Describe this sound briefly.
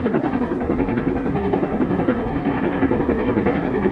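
LMS Princess Coronation Class Pacific steam locomotive Duchess of Hamilton working a train past, loud and steady.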